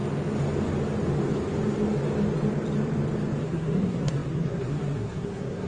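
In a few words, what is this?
ambient rumble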